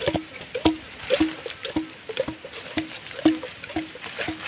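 A wooden stick pounding food in a bamboo tube to grind it for a curry. The knocks come steadily, about two a second, each with a brief low ring.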